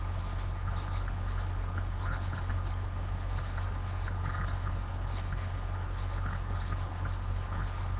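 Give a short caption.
Black marker pen scratching across paper in many short strokes as words are hand-written, over a steady low hum.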